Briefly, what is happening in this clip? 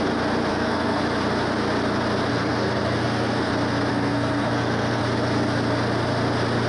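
Wood-Mizer LT15 bandsaw mill running steadily under load, its engine and band blade sawing lengthwise through a pine log as the head feeds along the track.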